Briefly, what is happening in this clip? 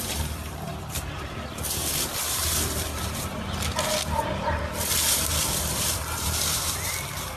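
Hands scraping and sweeping loose dry soil and grass into a shallow grave, in repeated rustling bursts, over a low steady hum.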